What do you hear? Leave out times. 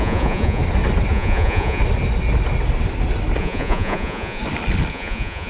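Mountain bike riding down a dirt trail at speed: a steady, loud rush of wind on the microphone mixed with tyre noise and the rattle of the bike over rough ground.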